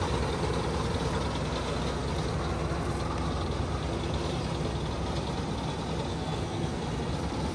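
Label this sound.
diesel engine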